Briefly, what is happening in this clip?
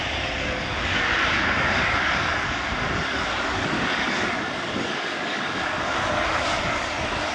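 Airbus A321neo's two turbofan engines running on the runway as the jet rolls.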